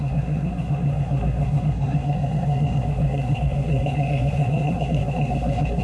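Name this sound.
truck engine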